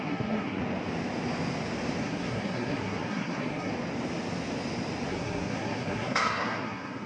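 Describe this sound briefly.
Steady mechanical rumble of a terminal tractor's diesel engine running close by.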